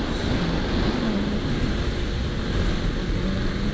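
Steady wind rush on the microphone of a KTM RC390 motorcycle under way, with the single-cylinder engine's low hum underneath.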